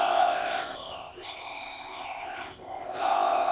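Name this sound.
crowd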